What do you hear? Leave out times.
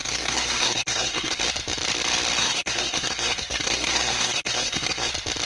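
Loud, steady static-like hiss with crackling, starting abruptly, with a few brief dropouts.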